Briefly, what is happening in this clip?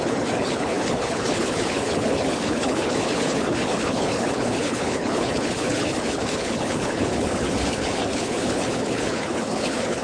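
Steady heavy rain, a dense even hiss.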